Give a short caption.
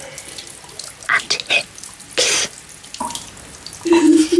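Water dripping from a brass bathroom tap into a ceramic basin: separate drips, each a short click or plink.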